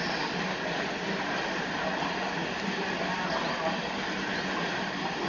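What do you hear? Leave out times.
Steady hiss of steam venting from the steam narrowboat President's boiler.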